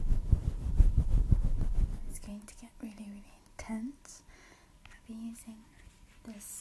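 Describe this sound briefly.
Fingers and a smooth gua sha–style massaging tool rubbing and stroking a fluffy furred microphone cover up close, a dense, scratchy, muffled rustle of many quick strokes.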